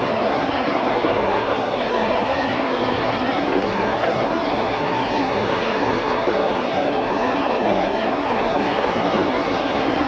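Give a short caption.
RS-25 liquid-hydrogen/liquid-oxygen rocket engine firing on a test stand: a steady rushing noise that holds an even level throughout.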